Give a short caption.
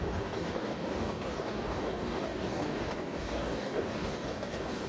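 Freight train cars rolling by: a steady rumble and rattle of the cars with the clickety-clack of steel wheels on the rails.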